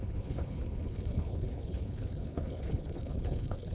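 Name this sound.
road rumble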